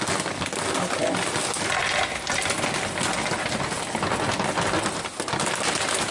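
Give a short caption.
Frozen stir-fry vegetables poured from a plastic bag into a pan of hot garlic butter: the bag crinkles and the vegetables crackle and sizzle as they land.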